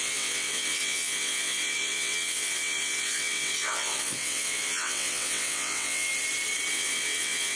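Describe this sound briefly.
Wet-and-dry vacuum spray-extraction machine running steadily at full suction through a hose and flat upholstery nozzle dragged across a flood-soaked fabric car seat, pulling out water and dirt.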